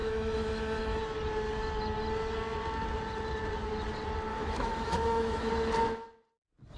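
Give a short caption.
Proboat Supersonicwake 48 RC boat running at full throttle.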